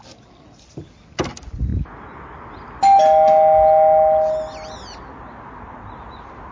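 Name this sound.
chime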